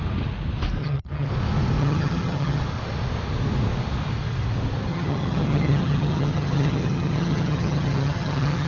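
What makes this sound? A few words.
traffic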